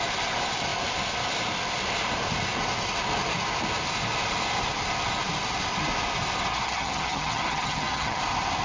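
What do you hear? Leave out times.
Steady hiss of steam escaping from a steam locomotive, 34028, a rebuilt Southern Railway Bulleid West Country class Pacific, as it moves slowly along the line.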